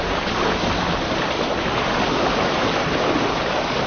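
Water rushing and splashing along a sailing yacht's hull as the bow cuts through the sea under sail, a steady wash with wind on the microphone.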